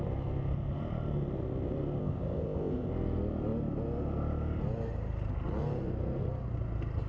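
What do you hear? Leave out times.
Kawasaki KLX 150L single-cylinder four-stroke trail bike engine running under load while riding, its revs rising and falling over and over with throttle and gear changes.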